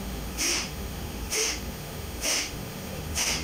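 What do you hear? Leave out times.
Kapalabhati breathing.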